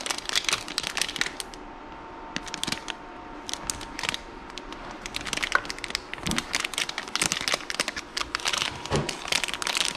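Clear plastic wrap on a plastic measuring cup crinkling and crackling in the hand as the cup is picked up and turned over, in irregular bursts of sharp crackles.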